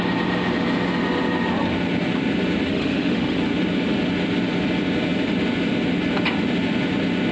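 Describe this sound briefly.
Ship's engine and deck machinery running with a loud, steady low drone. A higher whine.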